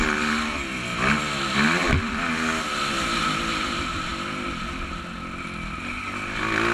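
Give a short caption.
Honda CRF230 dirt bike's single-cylinder four-stroke engine, heard from onboard, revving up and down as the rider opens and shuts the throttle around a motocross track. It comes with wind rush and scattered knocks from the bike hitting the track.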